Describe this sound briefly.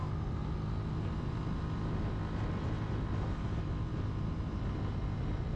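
Motorcycle engine running steadily under way.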